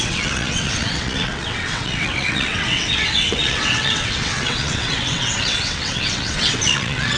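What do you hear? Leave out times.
Many birds chirping and singing at once, a dense chorus of overlapping short calls over a steady low rumble of background noise.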